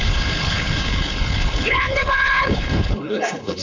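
Loud rumbling noise of a vehicle on the move, with one held high note sounding for just under a second about two seconds in. The rumble cuts off suddenly about three seconds in.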